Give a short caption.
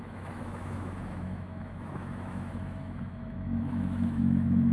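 Jetboat's Nissan VQ35 3.5-litre V6 driving a Flopro jet unit.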